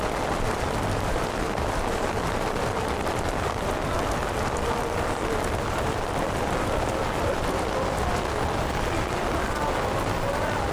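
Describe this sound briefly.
Steady rain on a wet city street: an even hiss with scattered small drop ticks.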